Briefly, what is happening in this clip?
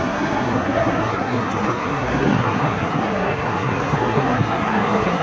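Diesel locomotive hauling a container freight train, heard approaching from a distance: a steady rumble of engine and wheels on rail that grows slowly louder.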